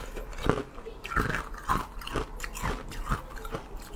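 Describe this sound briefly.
Close-miked biting and chewing on hard, frosty pieces of coloured ice: a steady run of sharp crunches and cracks.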